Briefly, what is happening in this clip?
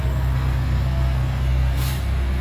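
Hyundai dump truck's diesel engine running steadily while the hydraulic hoist raises the bed to tip its load of soil.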